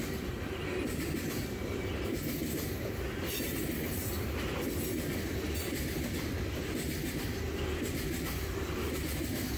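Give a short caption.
Tank cars of a long freight train rolling past close by, their steel wheels clicking and clacking over the track in a steady, continuous run.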